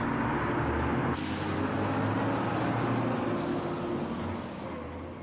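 Road traffic: a large vehicle's engine running with a steady hum, and a hiss that comes in suddenly about a second in; everything fades out near the end.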